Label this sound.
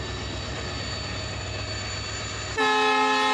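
diesel locomotive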